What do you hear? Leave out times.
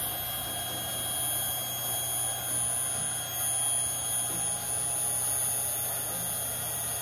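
Handheld electric air pump running steadily with a constant whine, blowing air into the top ring of an inflatable above-ground pool.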